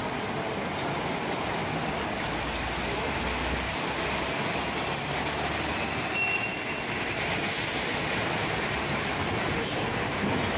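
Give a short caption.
Single-deck bus running past at close range on a wet street, its engine and tyre noise under a steady high-pitched whine. The sound swells as the bus passes.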